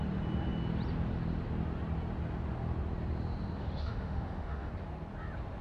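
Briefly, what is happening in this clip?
Passenger train running past on the track, a steady rumble of wheels and coaches with a few short high chirps over it.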